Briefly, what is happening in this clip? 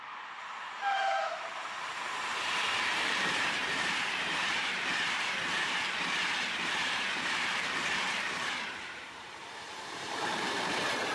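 A Frecciabianca train passing at high speed.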